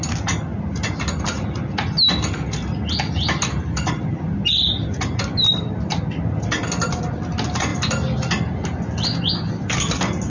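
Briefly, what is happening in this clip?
Caged female great tit giving short, high chirps at irregular intervals, calls a female uses to prompt males to sing. Between and over the chirps come wing flutters and sharp clicks as the bird hops about the cage.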